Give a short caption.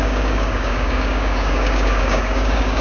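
Heavy diesel earthmoving machinery running hard, a deep steady engine drone whose note shifts up and down a few times.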